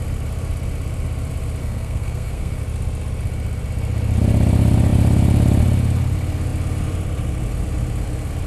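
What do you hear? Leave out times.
Large touring motorcycle's engine running under way, heard from the rider's seat.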